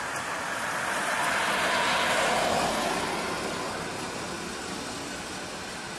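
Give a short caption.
A road vehicle passing by.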